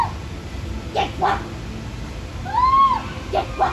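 Hornbill calling: a drawn-out call that rises and falls in pitch, then two short, harsh calls, and the same pattern again.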